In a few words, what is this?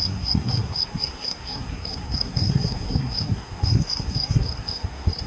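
insect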